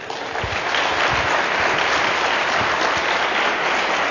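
Audience applauding: the clapping starts at once and swells over the first second to a steady level.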